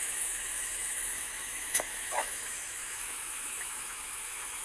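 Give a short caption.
Garden-hose spray nozzle shooting a strong jet of water.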